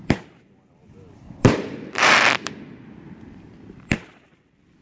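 An eight-shot Roman candle firing: four sharp bangs spread a second or more apart, with a short hiss of about half a second a little after the second bang.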